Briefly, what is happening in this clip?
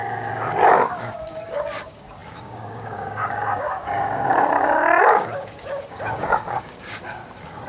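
A dog growling as it jumps and bites at a tyre hanging from a rope, the growl rising and wavering, with a few sudden sharp sounds.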